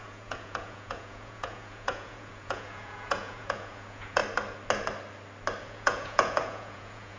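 Marker pen tapping and clicking on a writing board as words are written by hand: a string of short, irregular ticks, coming faster for a few seconds after the middle. A steady low electrical hum runs underneath.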